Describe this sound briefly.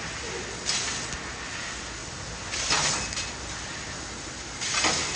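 CNC laser cutter cutting a decorative pattern through a steel door-skin sheet: a steady hiss.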